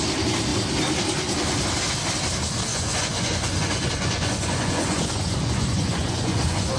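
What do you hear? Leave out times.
Subak Raftar Express passenger train running at speed, heard from an open window and door of a carriage: a loud, steady rush of wheel-and-rail noise and passing air, with the clickety-clack of the wheels over the track.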